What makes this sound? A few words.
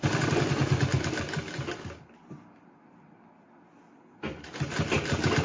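sewing machine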